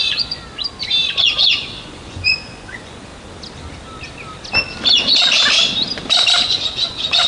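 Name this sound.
falcon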